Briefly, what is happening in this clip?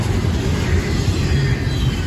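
Double-stack intermodal freight train's container well cars rolling past: a steady rumble of steel wheels on rail, with faint short high-pitched wheel squeals.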